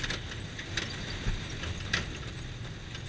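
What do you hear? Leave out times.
Polaris Ranger UTV driving over a bumpy dirt track: a steady engine and drivetrain hum with frequent rattles and knocks from the body and loose parts as it jolts over the ruts.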